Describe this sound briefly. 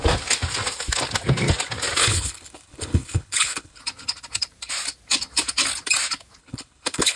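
Plastic squeeze bottle of acrylic paint being squeezed to drizzle paint, faint.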